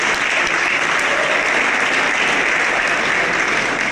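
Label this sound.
applause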